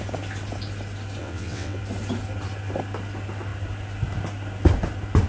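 Whirlpool WFO3P33DLXUK dishwasher running at the start of its cycle: a steady low hum with faint water trickling and ticking inside, and two sharp knocks about four and a half seconds in.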